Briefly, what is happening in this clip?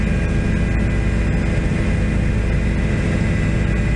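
Helicopter engine and rotor running steadily in flight, heard from inside the cabin: a loud, constant low rumble with a steady high whine over it.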